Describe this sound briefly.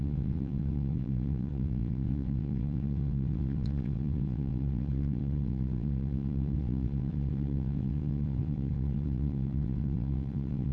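Steady low roar of a jet airliner's engines and airflow heard inside the passenger cabin while descending on approach to land, with a faint steady hum running through it.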